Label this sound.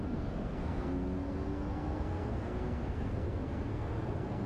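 motorcycle engine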